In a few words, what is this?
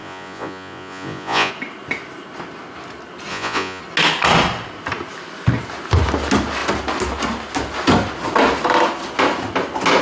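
door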